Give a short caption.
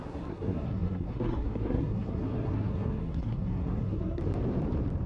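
Wind rushing over the microphone of a downhill skier, with the scrape of skis on groomed snow, swelling and easing in waves.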